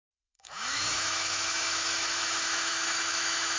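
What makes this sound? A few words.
hair dryer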